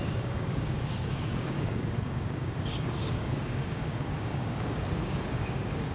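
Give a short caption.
Dense motorbike and scooter traffic heard while riding among it: a steady drone of many small engines, with short horn toots scattered throughout.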